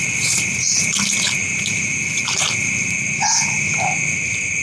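Night-time insect chorus, a steady high-pitched drone, with a handful of short, sharp sounds at irregular moments.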